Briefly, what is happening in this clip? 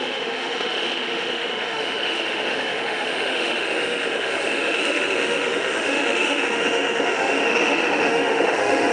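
A 1:14 scale RC Volvo F88 truck running across a wooden floor with a steady engine-like drone and mechanical rattle.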